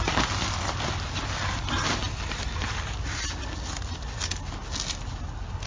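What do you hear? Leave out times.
Nylon tent fly rustling as it is handled, with a few short sharp rips or clicks that fit velcro tabs being worked.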